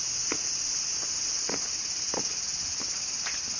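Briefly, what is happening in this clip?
Cicadas droning in a steady, high-pitched summer chorus that slowly fades, with a few faint clicks of footsteps along the path.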